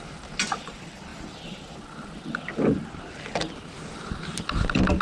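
A few sharp clicks and small knocks from a spinning rod and reel being handled in a small boat, with a quick run of clicks near the end.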